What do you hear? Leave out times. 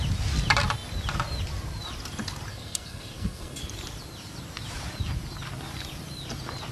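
Outdoor background of birds chirping, many short high chirps over and over.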